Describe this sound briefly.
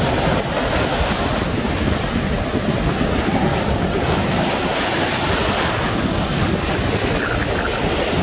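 Rough surf breaking and washing up onto a sandy beach: a steady rushing wash of waves, with wind buffeting the microphone.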